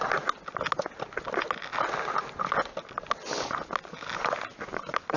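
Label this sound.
footsteps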